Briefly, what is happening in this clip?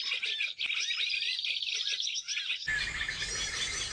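A flock of small songbirds chirping and trilling rapidly over one another, many calls overlapping.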